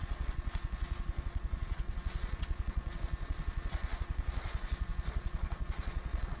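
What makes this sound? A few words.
motor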